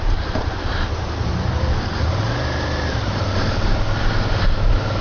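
Suzuki Gladius 650's V-twin engine running at low revs, heard through a microphone inside the rider's helmet. Its pitch rises about two seconds in and it gets louder toward the end as the bike pulls away.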